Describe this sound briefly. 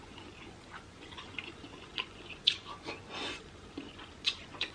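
Close-miked wet chewing and lip smacking of seafood dipped in butter sauce, full of short sticky mouth clicks.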